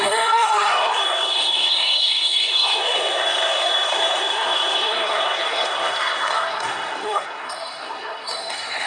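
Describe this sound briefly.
Basketball game in a sports hall: a ball bouncing on the wooden court amid shouted calls from players and the crowd, echoing in the large hall.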